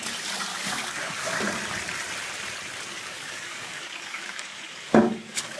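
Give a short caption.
Water running and splashing through a metal sluice box fed by a pump hose.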